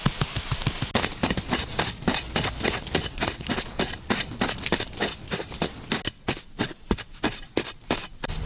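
A wooden pole tamping a sand floor, then a pointed wooden stick striking into soil to dig a pit: quick rhythmic strikes, about five a second, low thuds at first and sharper after about a second and a half. Near the end a steady low hum joins in.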